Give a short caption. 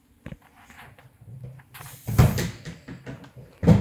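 Irregular rubbing and scraping noises with scuffs and clicks.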